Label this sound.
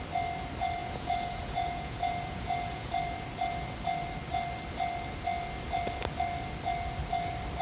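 crossing bell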